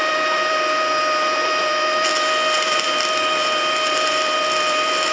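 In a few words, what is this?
welding arc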